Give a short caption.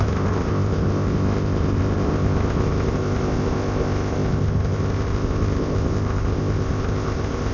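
Quarter midget's Briggs & Stratton Animal single-cylinder engine running hard at close range.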